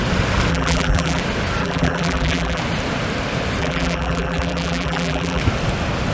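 Steady rush of fast-flowing river water running over rocks.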